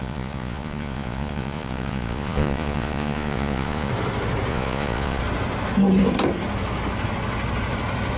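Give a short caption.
Semi-truck diesel engine idling steadily, with several short knocks and clanks as the trailer's air-line gladhands are handled.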